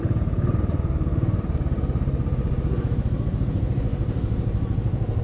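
Royal Enfield single-cylinder motorcycle engine running at low revs, a steady, rapid beat that does not change, heard from the rider's seat.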